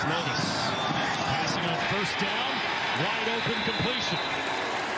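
Field audio from a football game broadcast: indistinct shouting voices over a steady background of noise.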